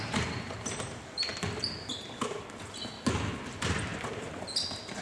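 A basketball bouncing several times on a hardwood gym floor, with sneakers squeaking as the players move, in a large gym.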